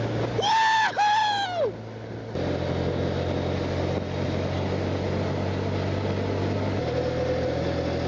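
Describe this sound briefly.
Honda Crosstourer's V4 engine running steadily at cruising speed, its note stepping up or down a few times.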